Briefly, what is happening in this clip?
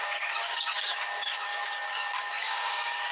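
Spoons and cutlery clinking and scraping on plates and dishes during a meal, in many short, sharp, scattered taps, over a steady high-pitched whine in the recording.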